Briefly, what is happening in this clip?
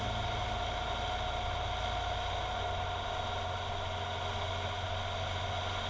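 Motorcycle engine running steadily at cruising speed, mixed with wind and road noise on a low, bike-mounted microphone.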